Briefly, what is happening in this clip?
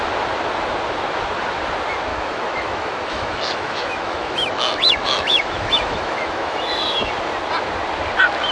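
Steady rushing noise of surf and wind on a rocky coast.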